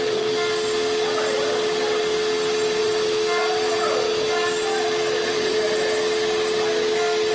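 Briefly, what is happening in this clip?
OMNI 1325 CNC router's spindle running at a steady high whine as its engraving bit cuts lettering into a wooden board.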